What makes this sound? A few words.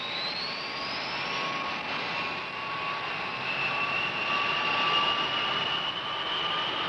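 jet engine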